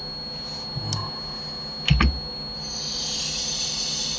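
A few clicks of computer keys, the loudest a quick double click about two seconds in, followed by a soft breathy hiss near the microphone for the last second and a half.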